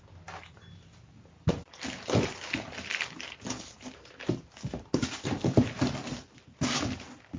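A cardboard box with a polystyrene foam insert being handled: its flaps are opened and folded, with a sharp knock about one and a half seconds in, then irregular thumps, scrapes and rustles of cardboard and foam.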